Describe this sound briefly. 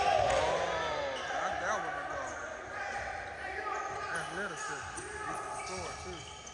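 Basketball being dribbled and bouncing on a hardwood gym court during live play, with indistinct voices of players calling out, echoing in the hall.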